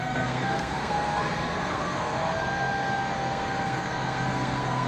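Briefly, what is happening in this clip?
Large mining dump truck running steadily, a deep engine hum under high whining tones that slowly rise and fall in pitch.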